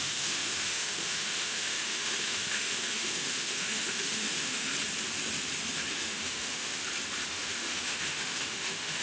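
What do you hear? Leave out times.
Plarail Advance and KATO N-gauge model trains running on their track: a steady whirring, rattling noise of small motors and wheels on rails.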